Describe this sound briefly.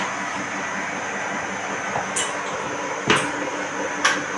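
Wax injection machine's electric motor running steadily, a constant hum with a steady tone and hiss. About ten sharp clicks come scattered over it.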